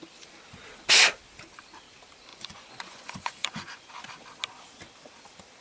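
One loud, short rasp about a second in, then scattered faint scrapes and clicks of hand tools working in soil.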